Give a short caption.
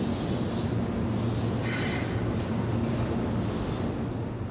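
Keihan electric commuter train at a station platform: a steady low hum with two sudden bursts of hiss.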